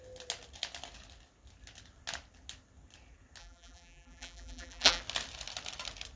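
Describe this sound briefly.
Lump charcoal crackling and popping as it catches in a chimney starter: scattered small crackles with a few sharp pops.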